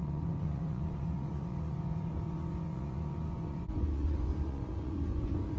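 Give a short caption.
A motorboat's engine running steadily under way: a constant drone with a strong held tone over rushing noise.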